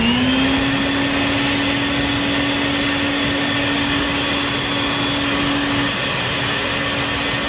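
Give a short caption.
Bucket-top wet/dry shop vac powerhead, hosed to a plumbing vent stack to blow smoke in for a smoke test.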